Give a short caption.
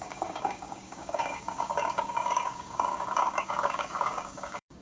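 Carbonated cola poured from a plastic bottle into a glass mug of ice: a splashing stream with fizz and ice clinking, its pitch rising steadily as the mug fills.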